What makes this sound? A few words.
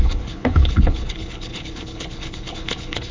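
hand handling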